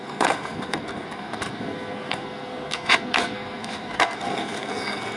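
Skateboard clacking and knocking on pavement and a brick ledge: a scatter of sharp hits, the loudest about four seconds in.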